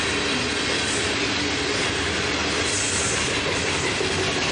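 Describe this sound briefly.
Loaded rock-ballast hopper cars of a freight train rolling past: a loud, steady rumble of steel wheels on rail with a running clickety-clack as the wheels cross the rail joints.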